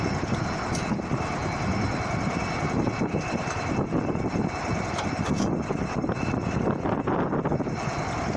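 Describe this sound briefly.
Diesel locomotive's engine running steadily at idle close by.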